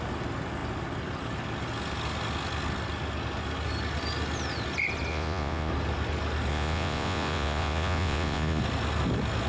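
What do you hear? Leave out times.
GM GT22 diesel locomotive running as it approaches: a low engine drone under a steady rushing noise.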